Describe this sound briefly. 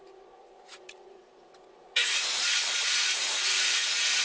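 Sliding miter saw cutting a depth-set notch across two clamped red oak canoe gunwale strips.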